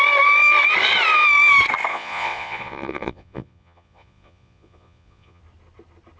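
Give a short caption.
Handheld electric circular saw cutting along a chainsaw-milled board.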